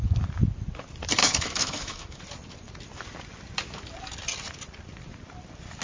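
Dry tree branches rustling and snapping as they are pulled and broken by hand. There are two louder bursts, one about a second in and one about five and a half seconds in, with lighter crackles between them.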